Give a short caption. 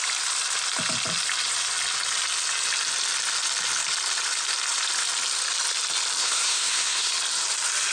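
Marinated chicken pieces sizzling in hot oil with fried onions and whole spices, stirred with a wooden spoon.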